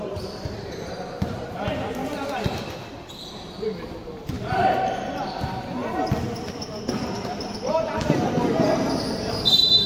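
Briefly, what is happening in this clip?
A basketball being dribbled and bouncing on a hard indoor court, with players' voices and calls echoing in a large hall.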